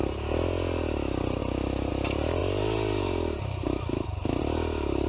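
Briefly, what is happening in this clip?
Dirt bike engine running under a rider on a rough trail, its pitch rising and falling with the throttle.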